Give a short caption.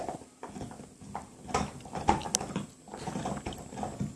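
Two German Shepherds gnawing on chew bones, giving irregular crunching and scraping clicks of teeth on bone.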